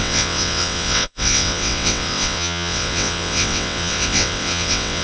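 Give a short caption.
Scattered sharp clicks and taps over a faint steady hiss and a thin high whine.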